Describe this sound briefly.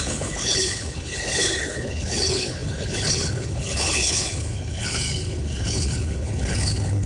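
Double-stack intermodal container train rolling past at close range: a loud, steady rumble of steel wheels on rail.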